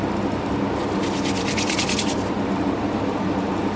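Hands rubbing lotion together: a quick run of soft, rhythmic rubbing strokes starting about a second in and lasting about a second and a half, over a faint steady room hum.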